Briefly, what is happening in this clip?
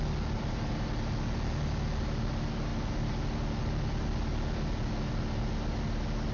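Light aircraft's piston engine and propeller heard from inside the cockpit in flight: a loud, steady drone with airflow noise. There is no change in power.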